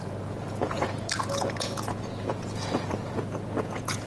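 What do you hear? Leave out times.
Close-miked biting and chewing of chicken curry eaten by hand: meat torn from a chicken leg, with scattered sharp clicks and crunches of varying loudness over a steady low hum.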